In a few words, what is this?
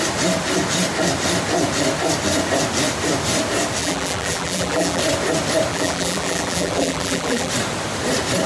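hand saw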